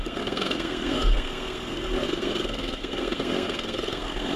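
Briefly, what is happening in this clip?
KTM XC-W 300 TPI two-stroke dirt bike engine revving up and down as it climbs rough, rooty single track, with clatter and a few sharp knocks from the bike over roots and rocks.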